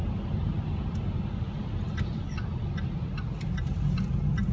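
Low, steady in-cabin rumble of a Jaguar XF rolling slowly on a wet surface, with a series of light ticks starting about two seconds in.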